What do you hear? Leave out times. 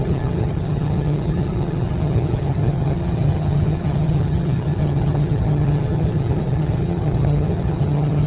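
Steady low hum and rumble.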